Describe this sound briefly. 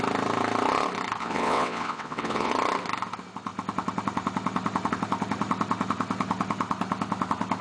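Honda XR250 Tornado's single-cylinder four-stroke engine running through a Pro Tork 788 aftermarket muffler, idling with an even, pulsing beat.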